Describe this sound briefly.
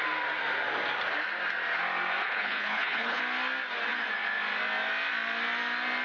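Rally car's engine heard from inside the cabin.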